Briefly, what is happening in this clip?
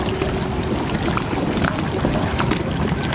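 Steady rumbling noise of a boat on the water, with wind on the microphone and scattered light clicks.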